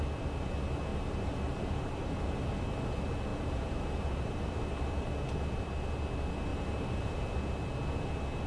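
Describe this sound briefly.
Steady flight-deck noise of an Airbus A320 descending: an even rush of airflow and engine noise, heaviest in the low rumble, with a thin steady high whine running over it.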